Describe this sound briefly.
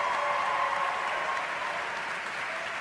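A large audience applauding steadily, with cheers and shouts rising above the clapping now and then.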